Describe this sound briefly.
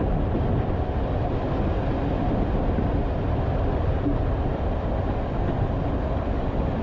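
Heritage diesel train running along the line, heard at an open carriage window: a loud, steady rumble of wheels and engine with rushing air.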